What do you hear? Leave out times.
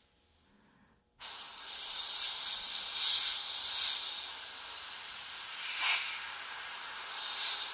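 Airbrush spraying thinned black paint.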